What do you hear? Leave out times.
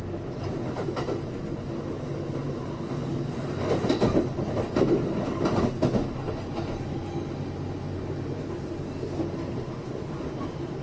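Kintetsu 3220 series electric train running between stations, heard from inside the car: a steady rumble of wheels on rail.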